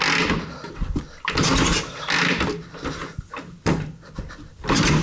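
1937 Harley-Davidson Knucklehead 61 cubic inch V-twin being kicked over by its kick starter several times, each kick a short rush of the engine turning over without firing. These are the priming kicks with the choke on, drawing fuel in before the ignition is switched on.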